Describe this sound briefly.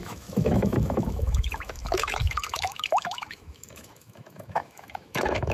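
Water splashing and sloshing in a plastic tub in several separate bursts, with scattered knocks of plastic toy cars being handled in between.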